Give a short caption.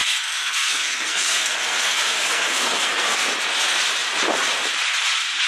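Freight cars rolling past: steel wheels on rail with a steady hiss.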